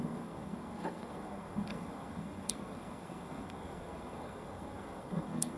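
Miniature waterproof roller-lever microswitch tripping as a peg on the moving table pushes its lever: one sharp, faint click about five and a half seconds in, the limit switch operating. Fainter ticks come before it.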